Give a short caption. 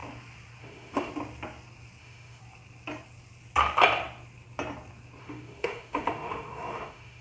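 Perforated metal skimmer knocking and scraping against a frying pan as fried jalebis are lifted out of the hot oil, in irregular clinks.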